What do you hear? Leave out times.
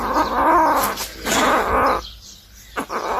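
Small kitten mewing in a string of drawn-out, wavering cries.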